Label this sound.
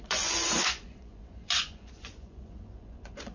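drill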